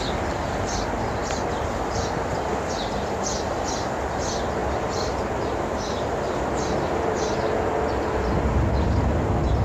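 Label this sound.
bird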